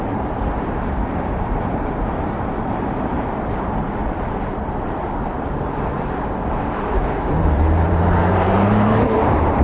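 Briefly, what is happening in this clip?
Audi S5 Sportback's V6 engine on the move.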